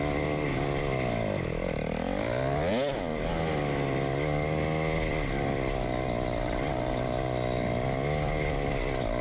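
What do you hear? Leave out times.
KTM 500 EXC-F dirt bike's single-cylinder four-stroke engine running hard under load, its pitch rising and falling with the throttle through the ride.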